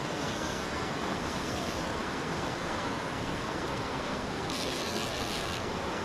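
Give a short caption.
Mountain stream rushing steadily over rocks.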